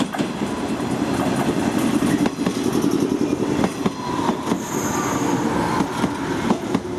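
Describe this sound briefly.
JR Kyushu 415-series electric multiple unit trains running on the rails.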